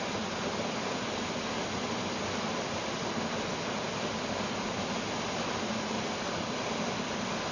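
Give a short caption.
Small waterfall pouring over a rock ledge into a shallow pool: a steady, unbroken rush of falling and splashing water.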